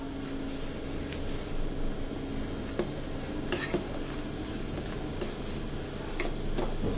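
Steel ladle stirring a thick yogurt-based buttermilk curry in a stainless steel pot, with a few sharp clinks of metal on metal against the pot over a steady low hum. The curry is kept moving so the curd does not split from the heat.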